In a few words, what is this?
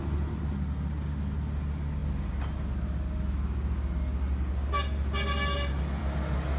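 diesel engine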